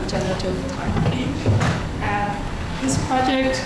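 Speech only: people talking in a room, with no other sound standing out.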